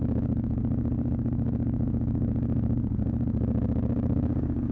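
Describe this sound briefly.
Triumph Scrambler 1200 XC's 1200 cc parallel-twin engine running while the bike rides at low speed, the throttle opening and closing.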